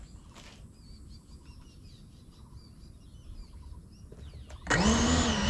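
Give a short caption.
Birds chirping faintly over outdoor ambience.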